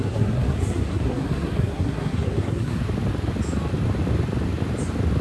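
Steady low rumbling background noise, like a machine running, with a few faint short high ticks.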